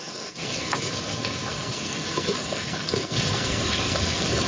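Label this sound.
frying food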